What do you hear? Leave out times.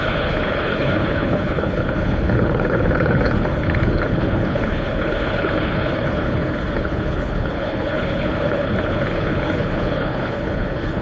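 Steady rush of airflow over a hang glider's wing and its wing-mounted camera in flight.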